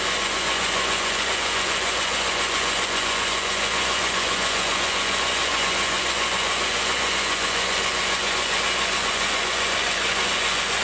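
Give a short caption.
Sawmill bandsaw machinery running steadily with an even mechanical hum that does not change.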